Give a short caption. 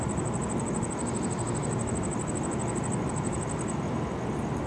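Steady outdoor city background of distant traffic rumble at night, with a constant high-pitched whine over it and a few brief louder swells.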